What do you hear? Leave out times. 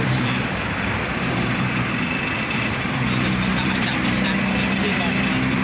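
Steady street traffic with an engine running close by, under men talking.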